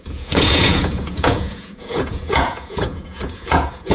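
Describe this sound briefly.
Hand tool working the screws that fix a dishwasher's mounting brackets to the underside of the countertop.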